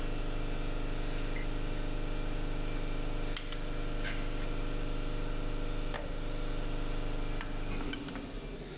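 An electric motor or machine running at a steady pitch, fading away over the last second or two, with a few short metallic knocks partway through.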